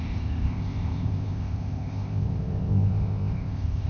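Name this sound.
RC airplane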